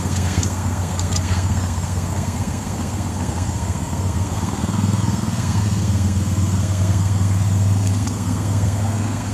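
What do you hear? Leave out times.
A steady low motor hum runs throughout, with a thin high whine above it and a few faint sharp clicks.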